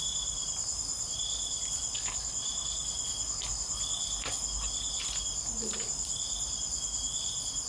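Insects chirping steadily: a continuous high trill, with a lower chirp repeating about once a second. A few faint sharp clicks fall among them.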